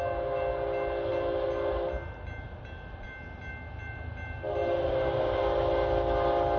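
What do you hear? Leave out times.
BNSF freight locomotive horn sounding the grade-crossing pattern as the train approaches.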